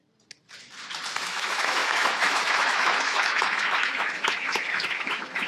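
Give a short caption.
Audience applauding.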